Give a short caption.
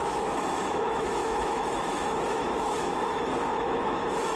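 Siemens Inspiro metro train accelerating away from a station.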